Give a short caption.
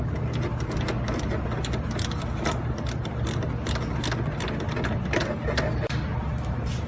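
Hand ratchet clicking in many quick strokes as a small 5.5 mm bolt on the rear mode door actuator is backed out, over a steady low hum.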